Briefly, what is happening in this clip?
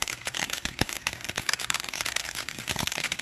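World Class Fireworks "Time to Shine" 200-gram fountain firework burning: a dense, steady spray of hissing shot through with many sharp crackling pops.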